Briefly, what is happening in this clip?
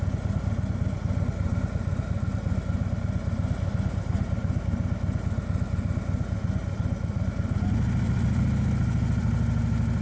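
Vehicle engine and road noise while driving, with wind on the microphone.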